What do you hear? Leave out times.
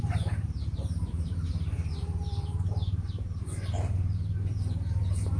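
Birds chirping in the background: many short, high, falling chirps in quick succession, over a steady low hum.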